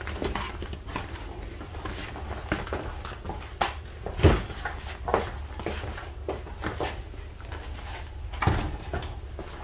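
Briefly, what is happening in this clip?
Scattered knocks, clicks and rustles of water-ski gear and bags being handled and set down.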